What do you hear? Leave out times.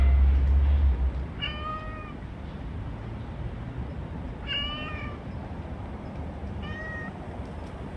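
A cat meowing.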